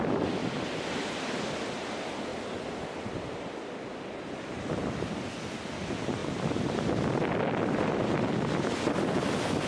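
Storm-force gale wind blowing through trees and buffeting the microphone. It eases slightly about four seconds in, then gusts up again.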